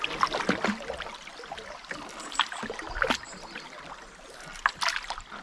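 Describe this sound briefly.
River water rippling and trickling along the hull of a drifting canoe on a fast-flowing stretch, with a few short splashes and drips.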